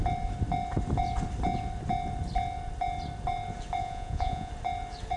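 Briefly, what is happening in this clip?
Japanese railway level-crossing warning bell ringing in a steady, quick repeating ding.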